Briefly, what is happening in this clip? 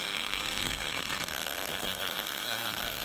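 Milwaukee cordless angle grinder cutting and grinding a steel strip, in several spliced stretches.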